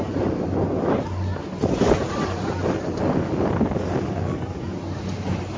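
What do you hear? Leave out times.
A motor boat's engine runs with a steady low hum, under wind buffeting the microphone and water rushing along the hull.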